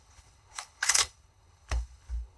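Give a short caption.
Padded kraft-paper mailer being torn open, with bursts of tearing and crinkling paper and scattered clicks and taps of handling.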